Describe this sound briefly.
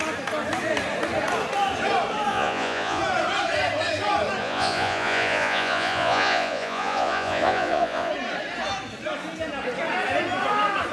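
Crowd of spectators chattering: many voices talking over one another at once.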